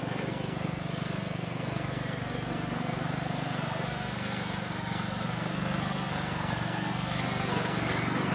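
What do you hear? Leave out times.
Riding lawn mower's small engine running steadily and loudly as the mower is driven over rough ground.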